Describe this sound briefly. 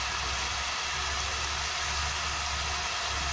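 Diced onions sizzling in oil in a stainless steel pot, a steady even hiss.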